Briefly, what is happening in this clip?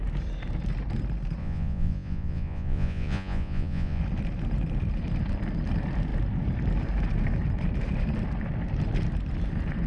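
Mountain bike riding on dirt singletrack: steady wind rumble on the microphone with the tyres rolling and the bike rattling over the trail.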